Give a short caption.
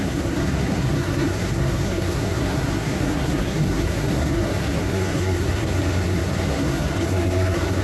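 Model Southern Pacific diesel switcher's sound decoder playing a steady diesel idle, with a constant tone over a low rumble.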